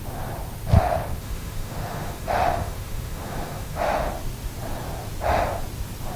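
A sleeping child breathing softly and evenly, each breath a faint rush of air, with about one full breath every second and a half.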